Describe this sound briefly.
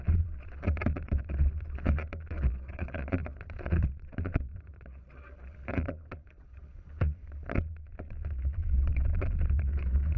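Wind buffeting the microphone and water rushing and splashing along the hulls of a NACRA 5.0 catamaran under sail, with frequent sharp knocks throughout.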